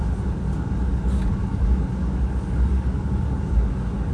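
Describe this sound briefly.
Cabin noise inside an Embraer E175 regional jet taxiing: a steady low rumble from its twin GE CF34 turbofan engines at taxi power, with a few faint ticks.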